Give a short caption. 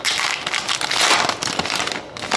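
Trading card pack wrapper crinkling and tearing as it is ripped open by hand, in two spells of rustling.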